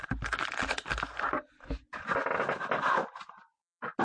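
Clear plastic trading-card pack wrapper crinkling and tearing as it is opened, in two long stretches of crackly rustling and a short one near the end.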